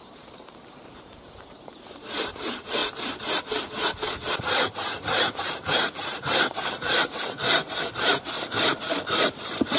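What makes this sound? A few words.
bow saw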